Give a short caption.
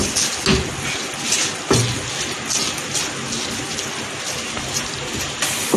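A kitchen utensil stirring a thick, doughy milk-powder barfi mixture in a nonstick frying pan, making soft, irregular scrapes and taps against the pan.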